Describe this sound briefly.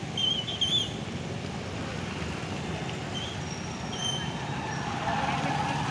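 Street traffic: motorcycles and cars running past on a rough road, a steady low rumble.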